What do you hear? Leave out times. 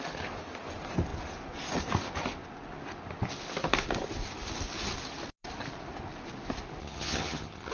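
Plastic packing sheet inside a cardboard box rustling and crinkling under hands, with scattered clicks and knocks from handling the box.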